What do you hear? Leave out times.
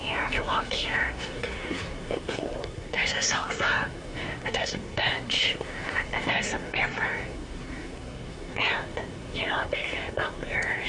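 Whispering voices in short back-and-forth phrases.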